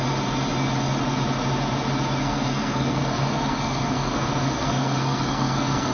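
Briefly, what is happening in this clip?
Steady engine and airflow drone inside the cockpit of an aircraft in flight, with a strong constant low hum and no change in pitch or level.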